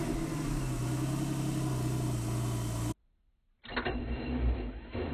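Porsche 997 Carrera S 3.8-litre flat-six just after starting, revs flaring and then settling to a fast idle; the sound cuts off suddenly about two and a half seconds in. After a short silence, a second start-up of the same engine begins.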